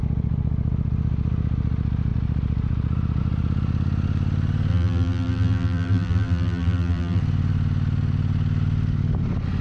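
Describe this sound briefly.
KTM 790 Duke's parallel-twin engine running at low revs while the bike rolls slowly in traffic.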